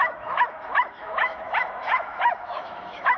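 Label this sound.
dog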